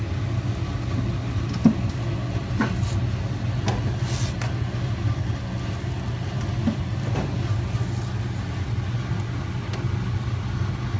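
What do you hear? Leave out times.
A steady low background hum, with a few faint clicks and taps now and then.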